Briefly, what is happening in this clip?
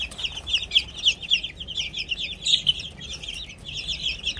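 A flock of Plymouth Rock chicks peeping continuously, many short high cheeps overlapping one another.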